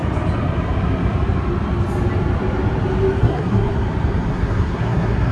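MTR Kwun Tong Line C-Train moving along the underground platform, heard through the closed platform screen doors: a steady low rumble of wheels and running gear with faint humming tones.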